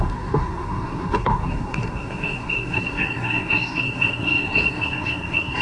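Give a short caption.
A few sharp taps and knocks as a sulphur-crested cockatoo works at a plastic seed box on a wooden tabletop.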